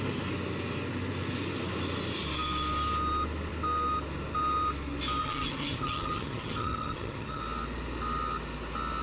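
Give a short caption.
Komatsu WA300 wheel loader's diesel engine running while it works a stockpile.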